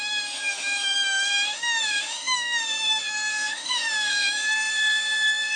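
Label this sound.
router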